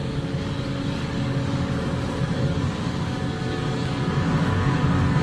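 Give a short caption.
Symphony orchestra playing live.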